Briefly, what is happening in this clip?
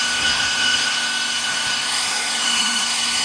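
Radio-controlled scale MD 900 helicopter in flight, its rotors and drive making a steady whirring noise with a high, even whine.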